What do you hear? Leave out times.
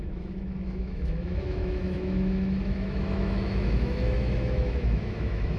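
Scania K230UB bus's rear-mounted diesel engine pulling hard, heard from the back seats inside the saloon.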